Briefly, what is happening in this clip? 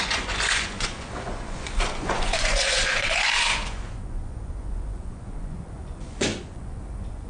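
Wooden dresser drawer opened and its contents rummaged through.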